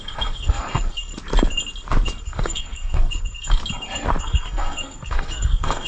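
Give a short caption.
Footsteps crunching along a gravel and dirt mountain trail, with a small bear bell jingling at every step.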